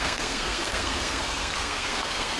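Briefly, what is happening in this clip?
Steady rush of a small stream spilling over a low concrete dam.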